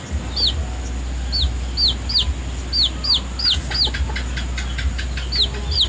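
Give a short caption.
Baby chicks peeping from under a brooding hen.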